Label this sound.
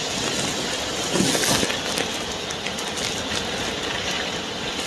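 leaf rustle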